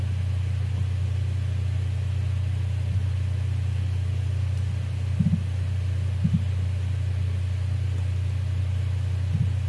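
Three dull thumps of a hammer crimper being struck to crimp a heavy battery-cable lug: two about a second apart in the middle, a third some three seconds later. A steady low hum runs underneath.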